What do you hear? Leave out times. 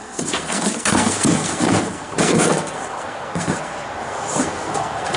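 Bubble wrap crinkling and rustling and cardboard scraping as a new aluminum radiator is unpacked from its box.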